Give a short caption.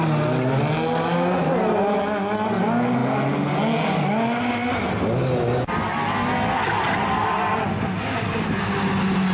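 Rally car engine revving up and down again and again.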